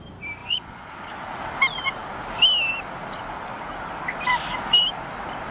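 Bald eagles calling: a scatter of about seven short, high-pitched chirping calls, several rising at the end, the loudest a little under halfway through, over a faint steady hiss.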